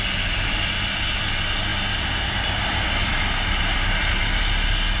Poznan, Niestachowska - overpass works
Attention, loud noise. At the begging you can hear workers fixing high voltage lines over train tracks, talking and listening to the radio. They are working on a platform and the driver signals with a horn when they move to the next section. The tracks are located on a viaduct that is also under repair. Around 1:30 mark the worker starts sanding the base of the viaduct. Even though I was almost a hundred meters away, the sound of the sanding was deafening and drowning the heavy traffic moving below the viaduct. (roland r-07)
wielkopolskie, Polska, 24 August 2019, 12:54